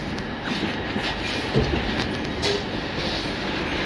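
Inside a Class 319 electric multiple unit on the move: a steady rumble of wheels on rail, with scattered light clicks and knocks.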